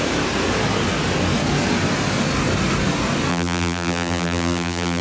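Heavy hailstorm: a dense, steady clatter of hailstones pelting down onto the ground.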